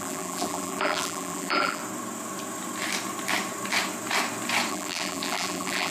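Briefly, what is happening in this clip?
Stone pestle pounding garlic in a white stone mortar.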